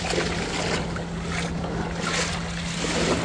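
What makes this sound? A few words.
ocean waves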